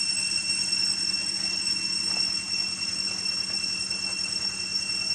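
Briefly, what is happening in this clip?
A steady, high-pitched whine held on one pitch throughout, over a constant low hum and a faint hiss, with a few faint brief ticks.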